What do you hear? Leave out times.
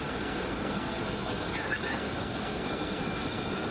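Steady roar of a jetliner's engines and rushing air, heard inside the passenger cabin on the approach to landing, with faint steady high-pitched whines over it.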